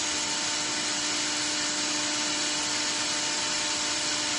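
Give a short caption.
Four-spindle CNC wood bowl lathe running, turning several wooden bowls at once: a steady machine whine over dense cutting noise.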